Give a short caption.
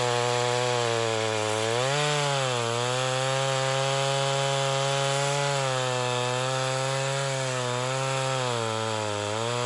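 Ported Homelite Super XL Auto two-stroke chainsaw running at full throttle in a cut through a large log, with a chain that is getting dull; its engine note sags and recovers a couple of times under load.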